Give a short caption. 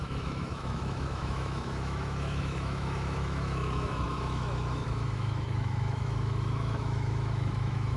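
Motorcycle engine running steadily at moderate revs, the pitch drifting slightly up and down.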